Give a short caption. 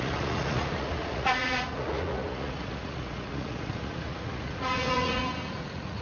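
Tractor diesel engines running steadily.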